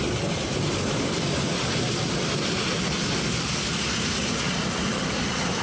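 Pressure-washer jet blasting hot water into a plastic tub of water, churning it into froth: a steady rushing hiss of spray and bubbling water.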